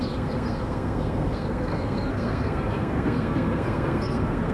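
Steady low outdoor rumble, with short high chirps from small birds scattered through it.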